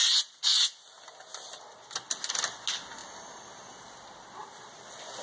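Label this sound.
spray can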